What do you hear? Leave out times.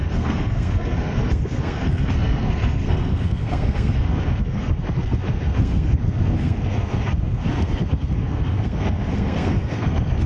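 Wind rushing over the microphone outside the window of a moving passenger train, over the train's running noise on the track.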